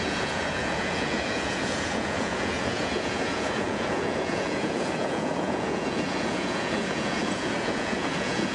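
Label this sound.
freight train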